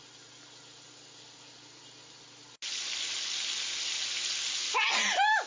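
A low steady hum gives way abruptly to ribeye steaks sizzling in a frying pan. Near the end a woman sneezes loudly, a two-part sneeze.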